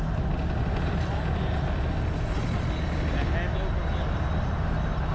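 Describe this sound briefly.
Motorbike engine running steadily under way, with wind rumble and road noise on a GoPro camera mounted on the bike.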